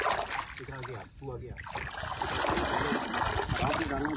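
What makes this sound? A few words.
water splashing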